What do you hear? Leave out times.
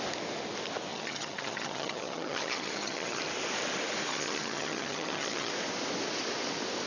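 Ocean surf breaking and washing over a rocky shore, a steady roar of surf.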